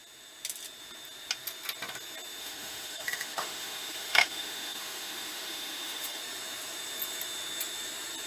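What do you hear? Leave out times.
Scattered metal clicks and clinks as a lathe's milling attachment and tool holder are adjusted by hand and with an open-end wrench.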